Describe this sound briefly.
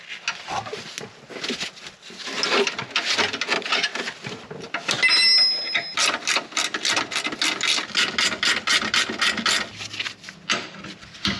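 Hand ratchet wrench clicking as it turns a sway bar bushing bracket bolt.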